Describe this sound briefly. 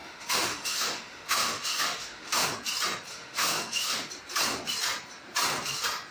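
Homemade four-row rice transplanter worked by hand.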